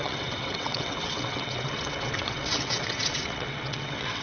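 Spiced broth boiling steadily in a metal cooking pot. About two and a half seconds in there is a short rattling patter as rice is tipped into the boiling liquid.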